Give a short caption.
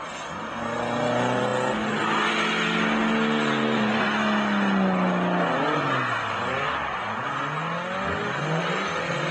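Nissan 240SX (S13) drift car sliding on wet asphalt, its engine revving up and down again and again as the throttle is worked, over a continuous hiss of spinning, sliding tyres.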